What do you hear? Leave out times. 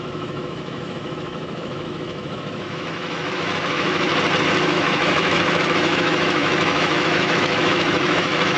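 1957 Kiekhaefer Mercury Mark 75 straight-six two-stroke outboard motor running under way.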